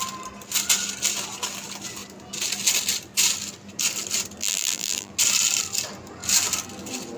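Butter paper crinkling and rustling in irregular bursts as it is pressed and smoothed into a pan by hand.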